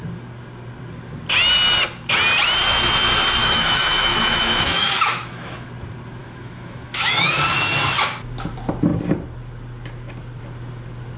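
Cordless drill boring holes through 3/4-inch plywood in three runs: a short one, a longer one of about three seconds, then one of about a second. Each spins up to a steady whine. A few light clicks follow as a flange nut is fitted onto a bolt.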